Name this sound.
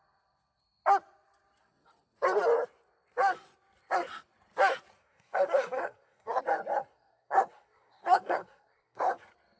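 dog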